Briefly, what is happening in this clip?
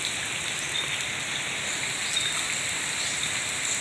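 Steady rain: an even hiss with scattered sharp drip ticks.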